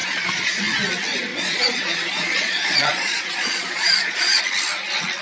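Sandwich tern breeding colony: many birds calling at once in a dense chorus of overlapping calls, with a few louder calls standing out about three and a half to four and a half seconds in.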